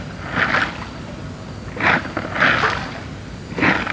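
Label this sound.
water splash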